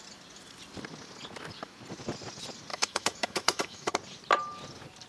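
Small metal hammer tapping a bolted wooden block onto a wooden scooter part: a series of light knocks, a quick run of about five a second near the middle, then one harder strike with a brief metallic ring.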